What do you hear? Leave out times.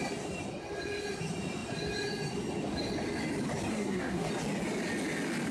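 Freight train's tank cars and hopper cars rolling past.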